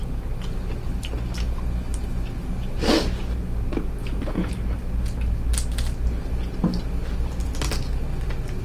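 Close-up eating sounds of a person chewing and sucking steamed blue crab meat, with scattered sharp clicks and cracks of crab shell being picked apart; the loudest crack comes about two and a half seconds in.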